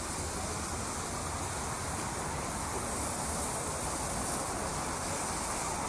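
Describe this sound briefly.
Steady city street traffic noise: a constant hiss and low rumble of cars driving on wet roads, with no single vehicle standing out.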